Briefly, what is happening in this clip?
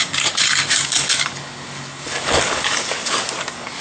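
A small steel hand tool scraping and chipping through packed casting sand around a freshly poured cast iron cylinder head, with irregular scrapes and metallic clinks, some ringing briefly, as the tool strikes the iron.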